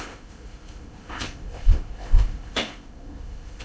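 Window blinds being drawn shut: a few brief swishes about a second and a half apart, with a couple of dull thumps about two seconds in.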